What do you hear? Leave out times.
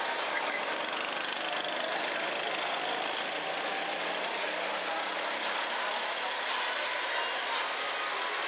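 Go-kart engines running as karts lap the track, a steady buzzing drone whose pitch wanders slightly as the karts speed up and slow.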